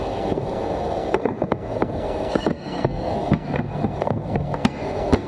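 A string of sharp plastic knocks and clicks as the ATV's seat is lowered and pressed shut, over a steady mechanical hum.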